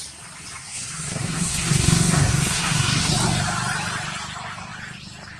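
A motor vehicle passing by: a broad rushing sound with a low engine rumble beneath it, swelling to its loudest about two seconds in and then fading away.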